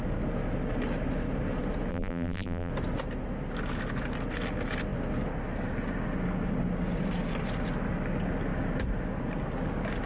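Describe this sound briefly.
Steady hum of a parked car idling, heard from inside the cabin.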